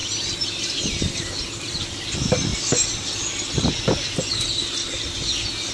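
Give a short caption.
Small birds chirping and twittering in the background over a steady low hum.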